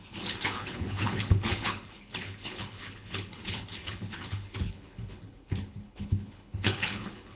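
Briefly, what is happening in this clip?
Rubber boots treading and grinding a wet mash of vegetables and food in a puddle of liquid: irregular squelching, squishing and crackling under the soles.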